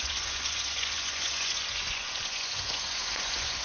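Wedges of pointed cabbage sizzling steadily as they fry in rendered bacon fat in a frying pan, with one short click about three seconds in.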